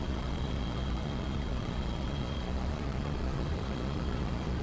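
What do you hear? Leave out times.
Helicopter in flight, heard from inside the cabin: a loud, steady rotor and engine noise, heaviest in the low end.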